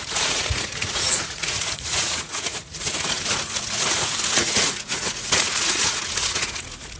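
Brown honeycomb kraft paper wrapping and white tissue paper crinkling and rustling as they are pulled open by hand to unwrap a packed item, with a brief lull about two and a half seconds in.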